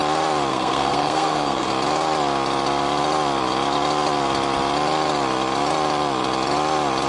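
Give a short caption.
Losi MTXL's 23cc two-stroke gas engine idling steadily during break-in.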